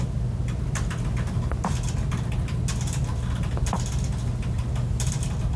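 Light finger taps and clicks on a smartphone touchscreen, with two sharper, louder clicks about two and four seconds in, over a low steady hum.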